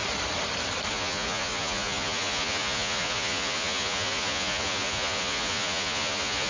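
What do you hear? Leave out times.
Small waterfall of a stream pouring over rocks into a pool: a steady, even rush of falling and splashing water.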